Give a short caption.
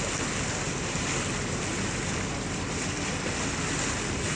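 Steady rush of wind and water past a moving cruise boat, with wind buffeting the microphone and a low, even rumble underneath.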